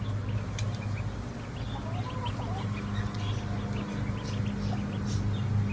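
Ducklings peeping in many short, high chirps, with a few quacking calls, over a steady low hum.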